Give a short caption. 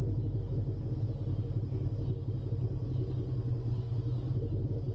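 A 2003 Ford Mustang SVT Cobra's supercharged 4.6-litre V8 idling steadily through its SLP Loudmouth catback exhaust, with a deep, even exhaust note.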